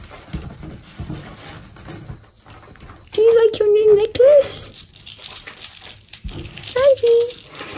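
Crinkling and rustling of loose craft threads and a beaded necklace being handled on a table, with a short wordless voice-like sound in the middle and a brief one near the end.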